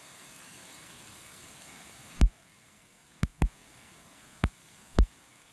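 Five sharp, very brief clicks or knocks at uneven intervals, starting about halfway through, with near silence between them; the first and last are the loudest.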